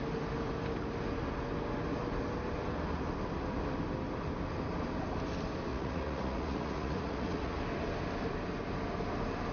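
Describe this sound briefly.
Steady in-cab noise of a VW Worker 15-180 4x4 truck driving on a highway: the diesel engine running under road and tyre rumble, with a faint engine tone drifting slowly in pitch.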